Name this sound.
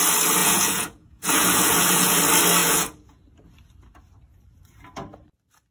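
power tool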